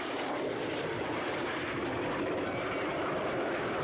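Lockheed CF-104D Starfighter's J79 turbojet running loud and steady as the jet taxis away, a continuous rushing jet noise.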